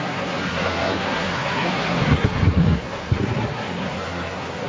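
A steady low mechanical hum. About two to three and a half seconds in, a cluster of low thumps comes from the camera being handled and moved.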